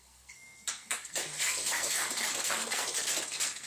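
Audience clapping: a few separate claps about a second in, quickly filling out into dense, loud applause that carries on to the end.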